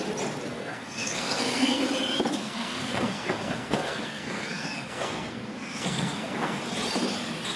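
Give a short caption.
Radio-controlled monster trucks launching and racing across a concrete floor.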